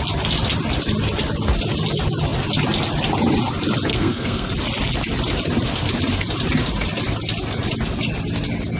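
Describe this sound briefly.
Shower water spraying and splashing, over a steady high-pitched drone of crickets.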